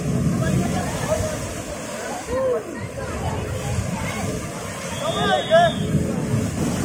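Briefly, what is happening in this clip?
Wave-pool water sloshing and splashing.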